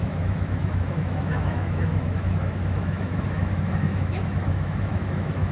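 DART light rail car heard from inside the passenger cabin while running: a steady low hum and rumble.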